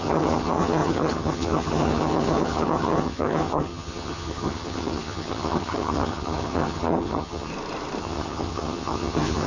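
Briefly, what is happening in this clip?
Bikepacking bike ridden over a rough mountain trail: steady tyre noise with irregular clattering and rattling from the bike and its loaded bags over the bumps.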